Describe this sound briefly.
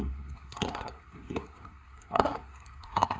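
A person biting and chewing chunks of wet chalk close to the microphone.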